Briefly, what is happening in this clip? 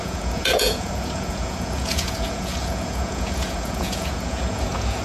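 A pot of chicken tinola broth simmering, with a steady low bubbling.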